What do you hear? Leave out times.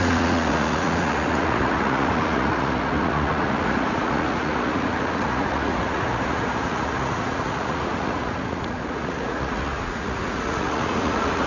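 Road traffic: cars passing by with engine hum and tyre noise, rising and falling as they go.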